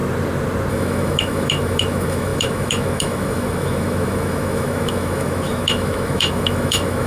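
Pressure flaking a knapped stone knife blade: short, sharp clicks as the flaking tool pops small flakes off the edge. They come in two bursts of several clicks, one about a second in and another about five and a half seconds in.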